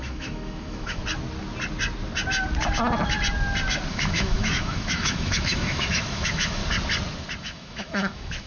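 Domestic ducks quacking in a quick run of short calls, about four a second, that dies away about seven and a half seconds in.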